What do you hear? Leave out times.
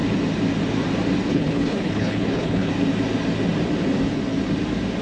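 Bobcat compact excavator's diesel engine running steadily under load, with its hydraulics working as the bucket digs a trench. Heard from inside the closed cab.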